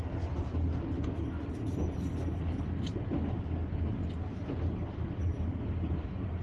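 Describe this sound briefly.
A passenger train running, heard from aboard: a steady low rumble with scattered irregular clicks and knocks from the wheels on the track.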